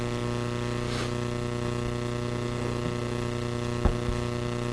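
Steady electrical mains hum, with one short knock about four seconds in.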